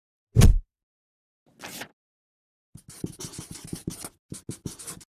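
A single heavy thump under a second in, a brief rushing sound at about two seconds, then a marker pen scratching on paper in many quick strokes for about two seconds, writing out words.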